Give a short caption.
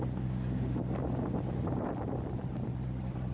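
A boat's engine running steadily, with water splashing along the hull and wind buffeting the microphone.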